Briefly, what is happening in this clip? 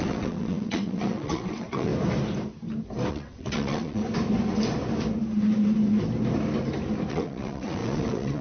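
Chairs scraping across the floor and knocking against desks as a roomful of children stand up and push them in, with shuffling footsteps, a continuous clatter.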